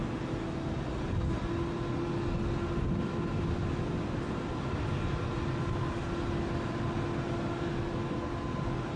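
Steady low rumble of vehicle noise with a constant humming tone running through it.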